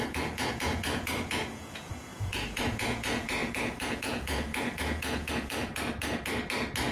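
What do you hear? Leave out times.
A hammer drives a flat cold chisel to shear sheet steel off along the jaw of a cast iron bench vise.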